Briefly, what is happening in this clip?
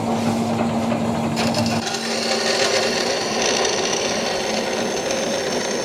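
1957 DoAll 16-inch bandsaw running steadily with its blade cutting a curve through 6 mm mild steel plate, a continuous metal-cutting rasp over the machine's running noise. The repaired gearbox stays in gear.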